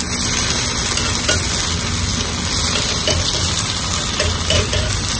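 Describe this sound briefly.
Takoyaki batter frying and sizzling in the wells of a three-plate takoyaki griddle. Now and then a sharp click comes from the metal pick turning the balls.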